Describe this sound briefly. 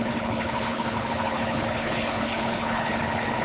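Electric belt-driven air compressor running with a steady hum.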